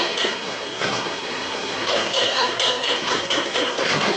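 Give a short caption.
Metal lathe running while turning a stepped rotor shaft, with bursts of rapid sharp metallic clicking and clatter over a steady machine noise.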